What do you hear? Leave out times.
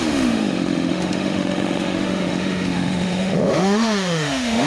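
Husqvarna 560 XP two-stroke chainsaw running, its engine speed rising and dropping again and again in three long spells, with steadier lower running in between.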